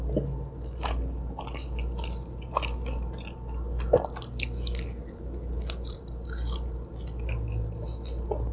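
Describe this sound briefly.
Close-miked chewing of a cheesy pizza slice: soft wet mouth clicks and small crunches of crust.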